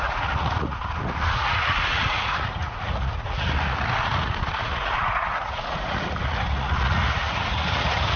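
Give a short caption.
Skis sliding fast over wind-crusted snow with a steady scraping hiss, under a rumble of wind buffeting the microphone.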